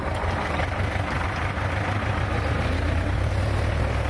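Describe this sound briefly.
Belarus tractor's diesel engine running steadily with a low drone, heard close up from on the tractor as it works through a weedy plot.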